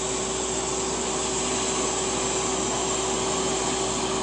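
High-speed spindle of a micro CNC router running steadily with a 1/8-inch roughing end mill, cutting as it surfaces the machine's board flat: an even motor whine over steady cutting hiss.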